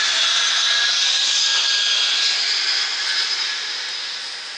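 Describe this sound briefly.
Jet airliner flying overhead.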